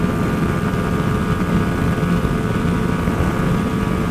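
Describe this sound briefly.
Onboard sound of a Yamaha R15's 155 cc single-cylinder engine running under way at a nearly steady pitch, with wind noise on the microphone.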